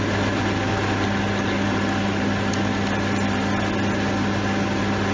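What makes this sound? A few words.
deep frying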